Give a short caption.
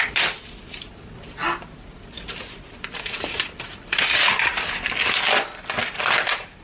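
Wrapping paper being torn open and crinkled by hand as a thin, flat gift is unwrapped.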